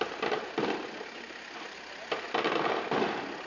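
Fireworks shells bursting overhead: about six sharp bangs in two clusters, each followed by a rumbling echo that dies away.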